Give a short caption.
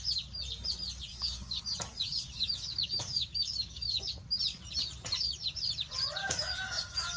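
Farmyard chickens.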